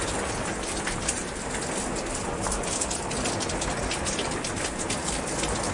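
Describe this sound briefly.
Steady heavy rain falling in a dense patter.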